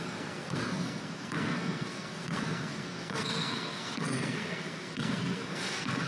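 Basketball being dribbled on a hardwood gym floor, a little over one bounce a second, each bounce echoing briefly in the hall.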